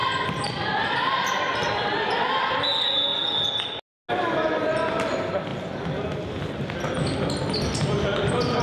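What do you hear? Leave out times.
Basketball game in a gymnasium: the ball bouncing on the hardwood court amid players' and spectators' voices.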